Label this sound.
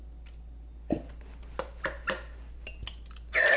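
squeeze bottle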